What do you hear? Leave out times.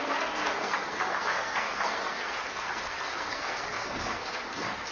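Audience applauding in a hall, the clapping gradually dying down.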